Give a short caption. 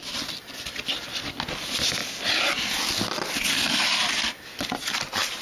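Cardboard box being opened and its packing material handled.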